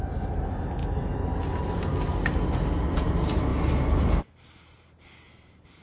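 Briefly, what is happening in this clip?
Low rumbling noise building steadily louder.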